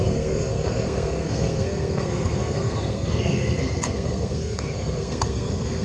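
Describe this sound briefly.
Steady low mechanical rumble.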